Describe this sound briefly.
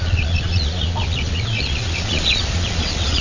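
A brood of half-grown chicks peeping constantly in short high chirps while they peck at grain.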